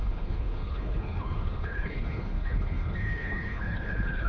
倉前路, 羅東鎮信義里 - Trains traveling through
In the nearby railroad tracks, Traffic Sound, Trains traveling through, Birds